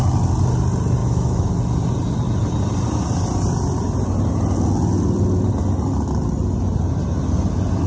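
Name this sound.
motorcycles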